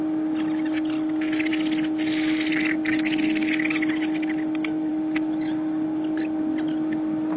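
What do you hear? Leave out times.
Laminate floorboards being handled and laid on a van floor: scattered knocks and clicks as boards are set down and tapped into place.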